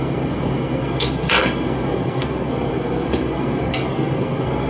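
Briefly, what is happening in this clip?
Steady hum of kitchen ventilation, with a handful of short sharp clicks and clinks from a knife knocking against the cutting board.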